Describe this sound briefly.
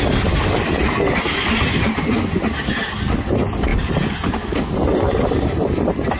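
Ffestiniog Railway double Fairlie steam locomotive Merddin Emrys moving slowly past at close range. Steam hisses from the cylinders over irregular clanks and knocks from the running gear on the rails.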